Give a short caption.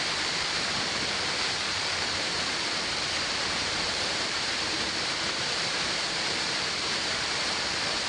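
Steady, loud rush of fast-flowing water, unbroken and even throughout.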